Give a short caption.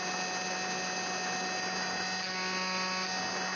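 Brushless electric motor and propeller of a foam RC ultralight model whining steadily in flight, heard from its onboard camera.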